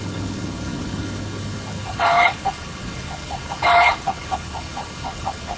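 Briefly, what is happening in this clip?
A chicken clucking.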